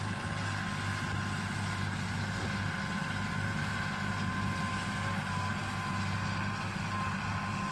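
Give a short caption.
Large John Deere farm tractor's diesel engine running steadily as it works the hayfield, growing gradually louder as it comes closer.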